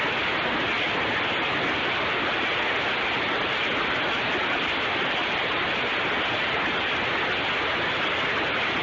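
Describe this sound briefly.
BM-21 Grad multiple rocket launcher firing a salvo: the rockets leave in quick succession and merge into one loud, unbroken rushing noise that overloads the microphone into a hiss.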